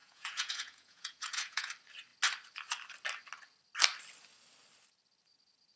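A match being struck: a run of short scrapes and rustles, then about three and a half seconds in one loud strike as it catches, with a flaring hiss that dies away about a second later.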